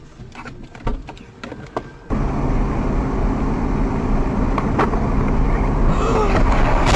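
Dashcam audio from inside a moving car: cabin road and engine noise, with a few sharp clicks in the quieter first part. About two seconds in it jumps to louder tyre and engine noise on a wet road, swelling near the end with a loud wavering sound.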